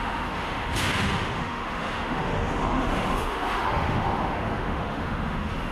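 City street ambience: a steady low rumble of traffic, with a brief burst of hiss about a second in.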